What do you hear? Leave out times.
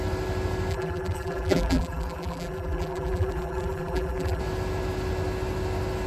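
Concrete line pump running steadily while concrete feeds into its hopper from a mixer truck's chute.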